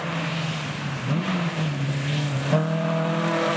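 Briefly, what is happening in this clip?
Rally car engine running hard at high revs.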